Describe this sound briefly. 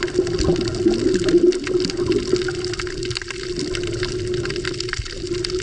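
Muffled underwater water noise from a submerged action camera: a continuous swishing and gurgling wash with a steady low hum underneath.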